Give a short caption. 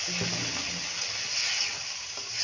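Water poured into a hot wok of frying green chillies sizzles loudly.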